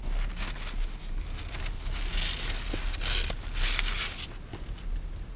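Tent fabric rustling and crinkling close to the microphone in irregular bursts, loudest about two to four seconds in.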